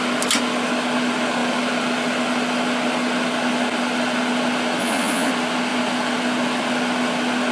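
Steady whir of an electric fan with a constant low hum under it. A single sharp click comes less than half a second in.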